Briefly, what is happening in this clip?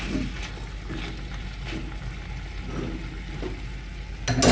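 Beef and bell peppers sizzling in an old metal pot while a metal spoon stirs and scrapes through them.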